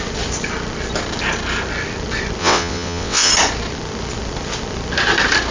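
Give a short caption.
Cookware clatter: a spatula clinking against a frying pan on a stovetop.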